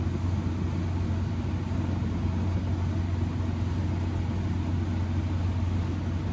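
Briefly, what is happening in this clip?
Arvor motorboat's engine running steadily under way, a constant low drone, with water and wind rushing past the hull.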